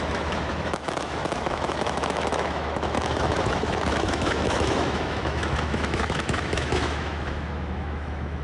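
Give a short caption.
Fireworks display going off in dense, rapid volleys of bangs and crackles, a near-continuous barrage.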